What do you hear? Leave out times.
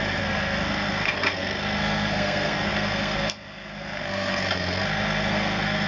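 John Deere 110 backhoe's 2.2-litre TNV88 four-cylinder diesel engine running steadily.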